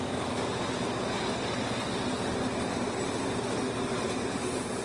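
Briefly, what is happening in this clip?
Diesel freight locomotive approaching and running past with its engine note growing louder.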